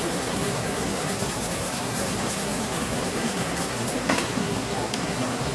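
Staedtler Ergosoft colored pencil shading lightly on cardstock: a soft, steady scratching of the pencil lead against the paper, with a small click about four seconds in.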